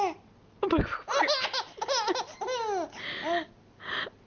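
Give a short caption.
Baby laughing in a string of short, high peals that rise and fall in pitch, with breathy gasps in between, as her pacifier is pulled out of her mouth.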